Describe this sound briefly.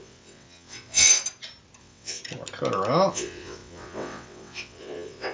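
Scattered metallic clicks and clinks of hand tools on a milling machine as a hex key backs off the boring head's adjustment and the boring bar is taken out.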